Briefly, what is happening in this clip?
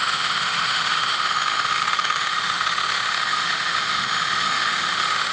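Sunnytech two-cylinder hot-air Stirling engine running steadily at speed, its pistons, flywheels and rubber-band belt drive turning a small built-in generator with an even mechanical whirring. The engine is hot and run in, working fine.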